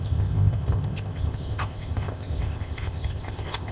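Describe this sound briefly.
Puppies suckling at their mother's teats, with small scattered clicks over a steady low rumble.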